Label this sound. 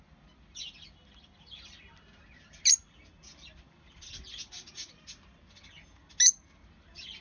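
lovebird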